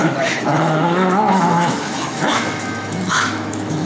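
Puppies play-fighting: a wavering growl through the first two seconds, then two short, sharp yips about two and a half and three and a half seconds in.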